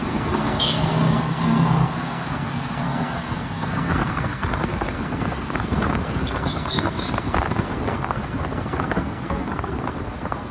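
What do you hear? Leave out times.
Wind buffeting the microphone and road and traffic noise while riding a motorcycle in city traffic.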